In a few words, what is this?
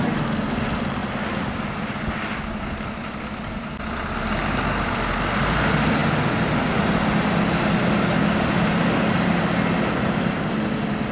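fire engine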